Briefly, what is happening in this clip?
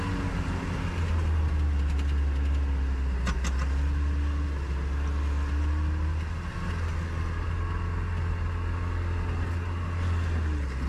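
Motor vehicle engine running under way, a loud steady low drone with the engine note rising and falling several times as it drives.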